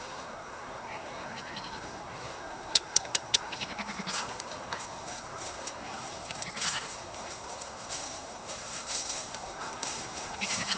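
Goat bleating, with a wavering call near the end as one walks up close. A quick run of sharp clicks about two and a half seconds in is the loudest sound.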